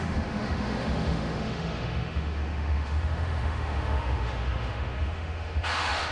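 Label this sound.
emergency vehicle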